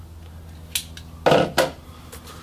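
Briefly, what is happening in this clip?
Hands handling a shrink-wrapped cardboard box of trading cards.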